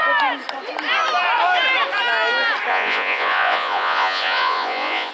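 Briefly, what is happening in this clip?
Many young voices shouting and calling over one another, high-pitched and overlapping.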